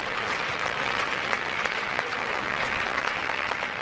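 Spectators in a large hall applauding a point just won in a table tennis match, dense clapping that swells up and holds steady.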